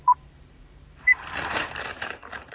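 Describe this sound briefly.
Film-leader countdown beeps.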